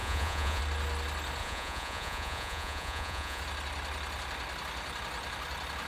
Borden Ave, Long Island City, NY, Verenigde Staten - Long Island City Railway
Zoom H4n Pro